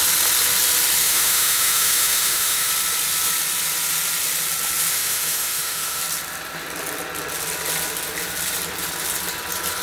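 Bosch Unlimited BCS111GB cordless stick vacuum running on its normal, low-power mode: a steady whirring rush of suction with a motor whine, as its floor brush is pushed over a tiled floor. In the second half, rattling clicks of dry rice, lentils and oats being sucked up join in.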